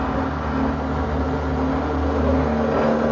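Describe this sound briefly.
Circular cold saw cutting through 4 inch by 3/8 steel flat bar, its motor running steadily with a low hum and the blade ringing in the cut, on a blade due for resharpening.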